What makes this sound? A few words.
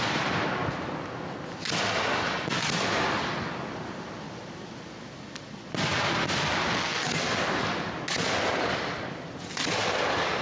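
fireworks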